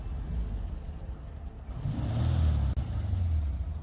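Engine of a vintage-style open roadster running as the car drives slowly past, getting louder as it comes close about two seconds in.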